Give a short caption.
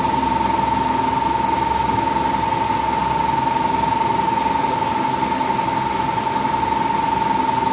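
A steady single-pitched tone that does not change, over a constant hiss.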